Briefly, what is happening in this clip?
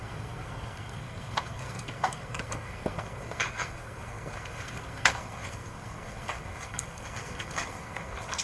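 Scattered light clicks and knocks from hands handling a photocopier's plastic paper-guide parts, over a faint low hum.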